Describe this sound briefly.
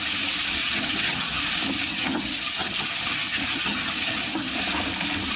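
Water rushing and splashing along the hulls of a Hobie 16 catamaran under sail, a steady loud wash with no let-up.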